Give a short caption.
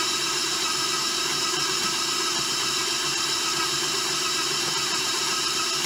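KitchenAid stand mixer motor running steadily as its dough hook kneads pie crust dough in the steel bowl.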